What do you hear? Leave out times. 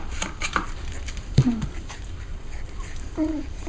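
Six-week-old Cavalier King Charles Spaniel puppies at play.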